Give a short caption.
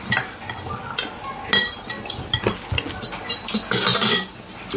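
A metal spoon and fork clinking and scraping against a ceramic soup bowl, in scattered sharp clinks.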